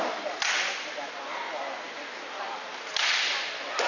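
Rattan weapon blows in armoured combat: two loud, sharp cracks about two and a half seconds apart, each ringing briefly in the hall, with a duller knock just before the first.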